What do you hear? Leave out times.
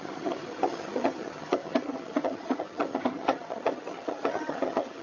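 A screwdriver working screws loose from the plastic rear housing of a mini hi-fi system.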